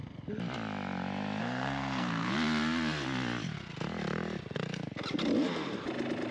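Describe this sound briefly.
Dirt bike engine revving up and down under load while climbing a steep hill.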